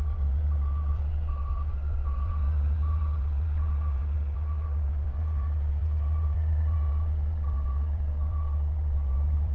Tempelhofer Feld, Berlin, Deutschland - excavation work
around one of my favourite places, excavation work has started, an artificial pond for water management will be built. drone and hum of machines, and the motorway is quite present too today because of south west wind.
(Sony PCM D50, Primo EM172)
Berlin, Germany, December 2013